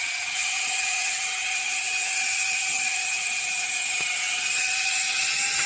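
Toy remote-control helicopter's small electric motor and rotor spinning up quickly at the start, then holding a steady high whine.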